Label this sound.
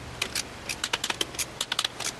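torque wrench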